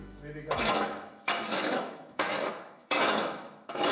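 Metal shovel clanking on the concrete floor of a cattle stall, a sharp clank about once a second, each ringing away.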